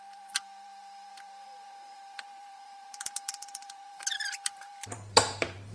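Kitchen knife tapping and clicking against a bamboo cutting board while dicing mango: a few scattered taps, then a quick run of clicks about two and a half seconds in. It ends with a louder knock as the knife is set down on the board.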